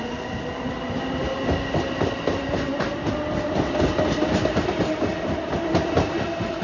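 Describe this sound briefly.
LIRR M7 electric multiple-unit train running past close by.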